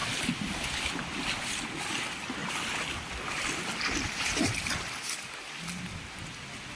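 Shallow stream water running over a rock bed, with wind on the microphone; the noise eases somewhat about five seconds in.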